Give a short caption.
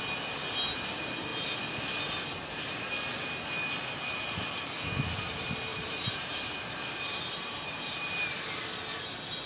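Steady construction machinery noise mixed with wind, about equally loud.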